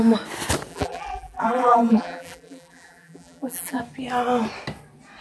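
A woman's voice: a few short utterances separated by quiet pauses.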